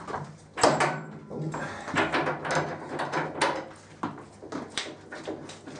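Irregular metallic clicks and clacks of a long socket wrench working the 32 mm rear axle nut of a motorcycle as it is unscrewed, the sharpest at the start and about half a second in.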